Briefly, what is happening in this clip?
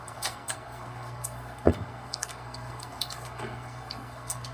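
Close-up sounds of people biting into and chewing ripe mango: scattered mouth smacks and sharp clicks.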